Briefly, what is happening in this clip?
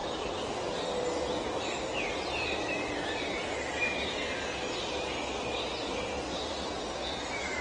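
Tropical forest ambience: many birds calling, with short chirps and whistles overlapping over a steady background hiss.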